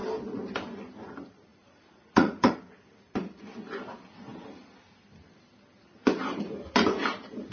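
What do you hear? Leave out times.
Steel spoon scraping and knocking against a metal kadai as thick semolina-and-jaggery halwa is stirred continuously so it doesn't catch on the bottom. The stirring comes in runs of strokes.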